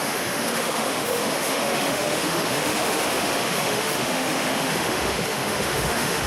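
Shallow mountain stream rushing and splashing over rocks close to the microphone, a steady, even rush of water.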